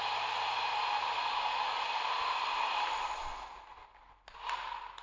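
Small electric motor and gears of a toy RC car whirring steadily as it drives. A thump comes about three and a half seconds in, then the whir stops for about two seconds and starts again near the end.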